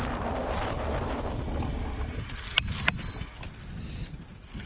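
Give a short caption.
Wind buffeting the action camera's microphone over the rumble of a mountain bike riding along.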